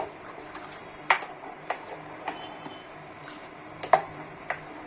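A spoon clicks against the side of a stainless steel saucepan while stirring milk that is being boiled down. There are several sharp, irregular clicks, the loudest about four seconds in, over a low steady hum.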